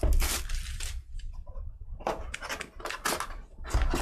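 Panini Prizm basketball trading cards being handled on a table: short bursts of sliding and rustling, with a soft thump at the start and another about four seconds in.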